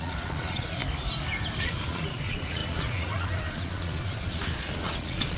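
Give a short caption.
Rural outdoor ambience.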